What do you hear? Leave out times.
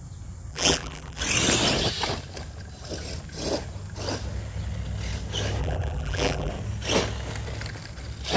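Radio-controlled mud truck driving over gravel and dirt, its tyres scraping and crunching on the stones in repeated bursts over a low running rumble.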